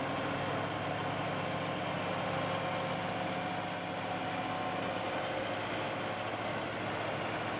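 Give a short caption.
Diesel engines of a road roller and a Komatsu motor grader running, a steady engine drone whose pitch steps up and down a few times.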